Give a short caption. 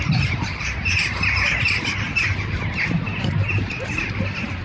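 Continuous dense chatter of a large flock of birds calling, many overlapping short calls, with footsteps crunching in snow underneath.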